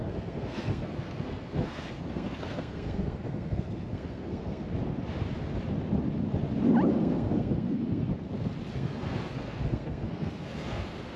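Strong wind buffeting the microphone and waves rushing and splashing against the hull of a sailboat driving through a rough sea, with repeated surges as the bow meets the waves. The wind rumble is loudest about halfway through.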